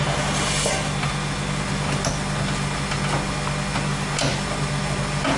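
A few light clicks and taps from handling and seating the small plastic plug of a CD audio lead in a PC case, over a steady low hum. The clicks come about a second apart at first and are loudest near the end.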